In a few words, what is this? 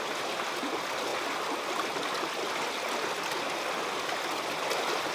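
stream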